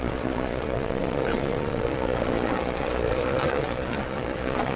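Land Rover Discovery moving slowly along a rough off-road track, heard from inside the cab: steady engine and road rumble, with a few short knocks and rattles from the body.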